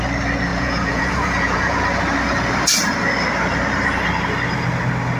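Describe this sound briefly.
Diesel engine of a semi truck running steadily as the tractor-trailer passes close by and pulls away.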